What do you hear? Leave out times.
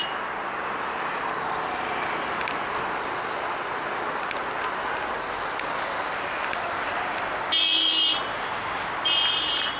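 Steady hiss of distant expressway traffic, trucks and buses climbing a ghat road, with short high-pitched vehicle horn toots.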